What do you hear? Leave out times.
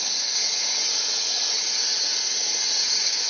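Bench grinder's wire-brush wheel spinning at speed and scouring a steel tin-snips blade: a steady, hissing scrape over a faint motor hum.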